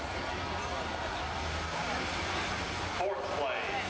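Steady rumble of an engine running in the background under a murmur of crowd chatter.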